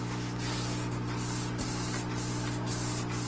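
Steady low electrical hum with a constant hiss over it: room tone, with no distinct sounds from the paper being pressed down.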